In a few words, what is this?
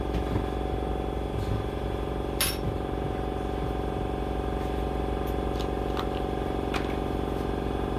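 die grinder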